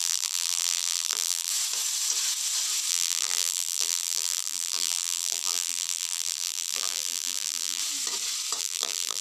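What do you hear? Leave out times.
Pre-fried chicken pieces sizzling in hot oil with onion and garlic in a wok as they are sautéed, with a spatula scraping and clicking against the pan again and again as it stirs.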